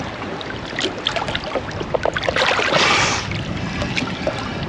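Water splashing and lapping around a snorkeler as he surfaces, with small splashes throughout and a louder rushing hiss about three seconds in.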